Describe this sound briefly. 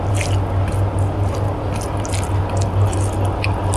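Fingers squishing and mixing cooked rice with crispy okra fry on a plate, in short crackly bursts, with a few sharp clicks of a steel spoon and a steady low hum underneath.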